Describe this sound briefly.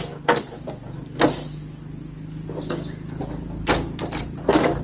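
Machete chopping and splitting bamboo.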